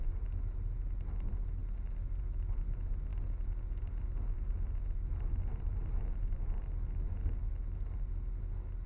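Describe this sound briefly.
Passenger train running at speed, heard from inside the carriage: a steady low rumble with a faint steady hum above it.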